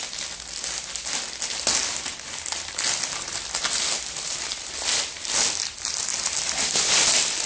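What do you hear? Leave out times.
Plastic packaging crinkling and rustling as a courier pack and the clear plastic wrap around a folded saree are opened and handled.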